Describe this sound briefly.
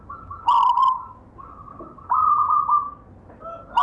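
Zebra dove (perkutut) cooing.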